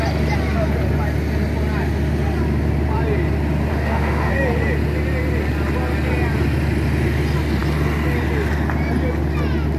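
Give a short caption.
Small crawler excavator's diesel engine running steadily.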